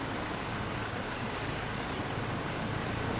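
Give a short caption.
Steady road and engine noise of a moving vehicle driving along.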